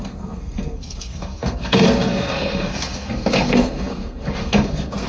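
Door of a small Moulinex countertop oven being opened and a foil-covered metal baking tray slid onto its rack: a sudden rattling clatter about one and a half seconds in, then several sharp knocks of metal on metal.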